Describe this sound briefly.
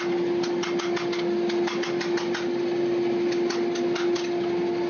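Hot steel billet being forged: many quick, irregular hammer blows on steel over a steady machine hum.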